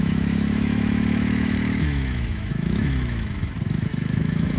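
Ducati Cucciolo 48cc single-cylinder four-stroke clip-on bicycle engine running steadily. About two seconds in its revs fall and it settles into a slower, uneven run with separate firing beats.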